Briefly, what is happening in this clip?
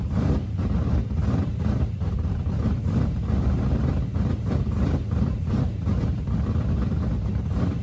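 A Chrysler Imperial drag car's V8 engine running at idle.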